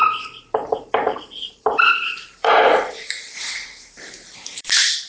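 Dry-erase marker squeaking and scratching on a whiteboard in a series of short strokes as a word is written, then a single sharp click about four and a half seconds in.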